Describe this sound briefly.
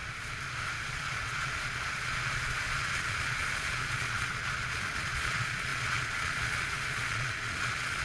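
Rushing wind buffeting the microphone and skis hissing over packed snow on a fast downhill run.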